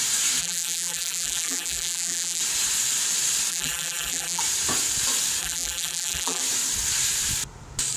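Chopped onions and green chillies sizzling in hot oil in a metal kadai with ginger-garlic paste, stirred with a metal slotted spatula that scrapes and knocks against the pan now and then over a steady hiss.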